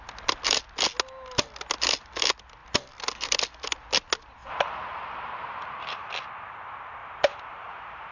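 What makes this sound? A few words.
toy blaster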